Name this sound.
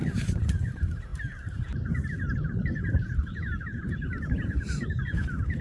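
bird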